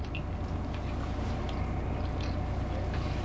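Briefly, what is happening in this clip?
Steady low hum inside a car cabin, with small scattered clicks of someone chewing a mouthful of food.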